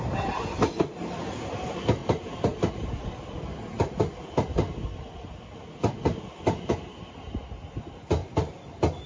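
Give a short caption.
Elizabeth line Class 345 electric train running past along the platform, with a steady rumble and sharp wheel clicks in quick pairs as the bogies cross the rail joints.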